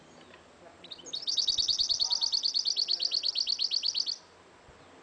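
Caged mulet (goldfinch-canary hybrid) singing a fast, even trill of about ten repeated notes a second, high-pitched, lasting about three seconds after a short rising lead-in, then stopping abruptly.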